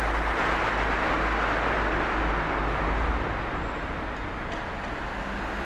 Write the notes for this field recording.
Mériadeck is the “post-apocalyptic” concrete district of Bordeaux. It was built in the 1960’s, wiping out a former working-class neighborhood that had become unhealthy.